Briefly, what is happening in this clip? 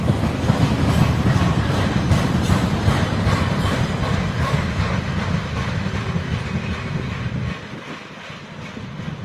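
Freight train's tank cars and gondola wagons rolling past, with wheels clattering over the rail joints.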